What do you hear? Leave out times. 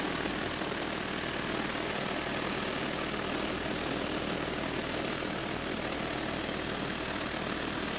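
Helicopter engine and rotor noise heard from inside the cockpit in steady flight: a loud, unchanging drone with a low hum.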